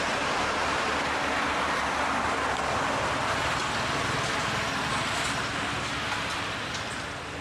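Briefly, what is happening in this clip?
Road traffic.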